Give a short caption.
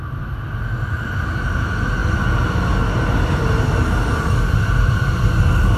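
A double-decker Shinkansen passing at speed.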